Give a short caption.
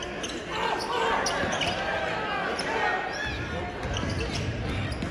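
Live high school basketball game sound in a large gym: a basketball bouncing on the hardwood court with short knocks amid continuous shouting and chatter from players and the crowd.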